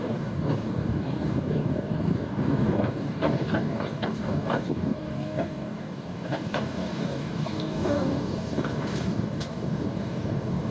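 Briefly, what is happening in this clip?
Kobelco SK200 excavator's diesel engine running steadily as it digs sand and gravel.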